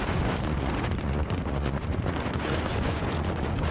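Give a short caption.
Steady, heavy wind noise buffeting the microphone of a camera riding on a moving vehicle, over a continuous low rumble of the ride.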